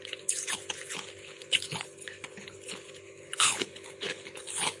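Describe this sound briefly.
Chewing and biting crispy refrozen freezer frost.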